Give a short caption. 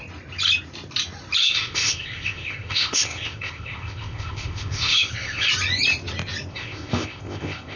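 Budgerigars chirping and squawking: short, sharp, high calls at irregular intervals.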